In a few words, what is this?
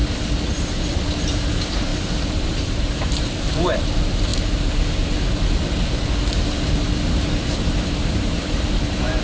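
background noise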